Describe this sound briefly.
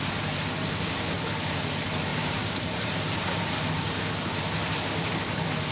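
A moored ship's machinery running: a steady low hum under an even rushing noise.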